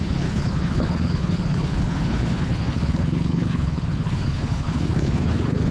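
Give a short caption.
Motorcycle riding slowly in traffic: its engine running steadily under a low rumble of wind on the microphone.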